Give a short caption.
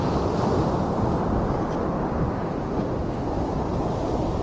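Rough sea surf breaking and washing up a pebble beach in a continuous, loud rush, with wind buffeting the microphone and adding a low rumble.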